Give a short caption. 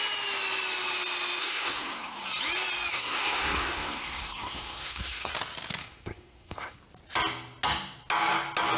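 Electric drill boring holes into an old rusted rear axle beam bushing, its motor whine rising and falling in pitch as the trigger and load change.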